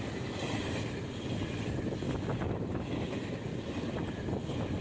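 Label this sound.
train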